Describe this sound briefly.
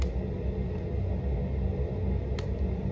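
Small clicks and crinkles of a plastic eyeliner package being handled and opened, over a steady low background hum.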